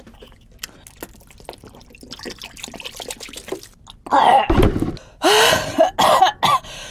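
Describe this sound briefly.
A few faint clicks.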